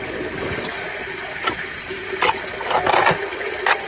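Scattered light knocks and scrapes, about half a dozen spread over the second half, as a Minelab GPX 5000 metal detector's search coil and a digging tool are handled against bedrock.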